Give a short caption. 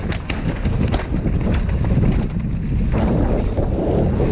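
Wind buffeting the on-board camera microphone of a downhill mountain bike at race speed, with a steady rumble of tyres on a dirt trail.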